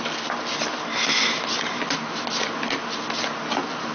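Trading cards being handled and flipped through by hand: scattered soft card-stock clicks and snaps, with a longer sliding rustle about a second in.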